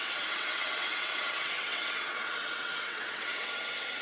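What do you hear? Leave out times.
Handheld craft heat gun running steadily, blowing hot air with a constant whine to dry fresh craft paint on a fabric apron.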